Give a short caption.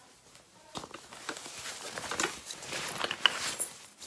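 Rustling and crinkling of a black drawstring bag and clothing as the bag is packed in a hurry.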